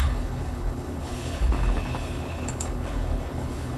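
Clicking at a computer while a chart is being scrolled: one sharp click just after the start, two faint quick clicks near the three-quarter mark, and another sharp click at the end, over a low room hum.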